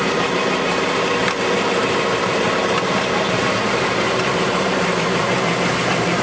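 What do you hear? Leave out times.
Tractor engine running steadily under load while the Valentini stone crusher it drives grinds up the gravel road surface, a continuous mechanical drone with grinding noise over it.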